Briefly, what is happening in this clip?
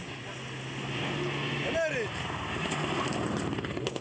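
A Mitsubishi Lancer rally car's turbocharged four-cylinder engine revving hard as it drives past on a stage. The pitch climbs and drops again and again through gear changes, and the sound cuts abruptly between separate passes.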